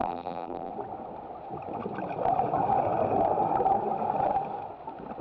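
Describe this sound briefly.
Scuba diver's breathing underwater.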